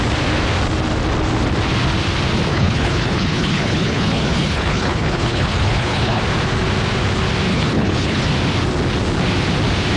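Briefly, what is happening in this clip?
Heavy wind buffeting on the microphone from a motorcycle at freeway speed, with the BMW S1000R's inline-four engine running steadily underneath, its note holding and slowly rising.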